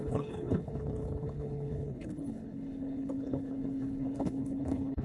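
Diesel engine of a compact track loader running steadily; its note drops to a lower steady pitch a little over one and a half seconds in.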